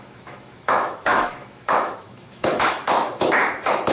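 A slow clap: hands clapping in single claps spaced about half a second apart, then speeding up to several claps a second in the second half.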